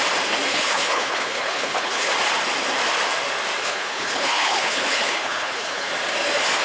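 Autorack freight cars rolling past at close range: a steady rushing noise of steel wheels on rail that swells and eases every second or two.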